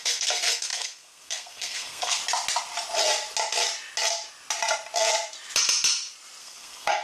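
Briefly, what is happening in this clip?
An emptied tin of kidney beans knocked against the rim of a large stainless steel stockpot to shake loose the beans stuck in its bottom. It makes a quick run of sharp metallic knocks, each with a short ring.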